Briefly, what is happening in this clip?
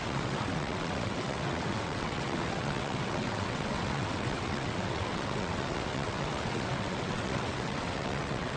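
Waterfall falling steadily, a loud, even rush of water.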